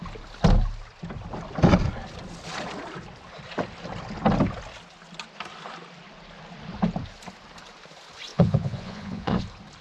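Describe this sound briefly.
Solo canoe paddling in an Esquif Echo, working upstream against the spring-melt current.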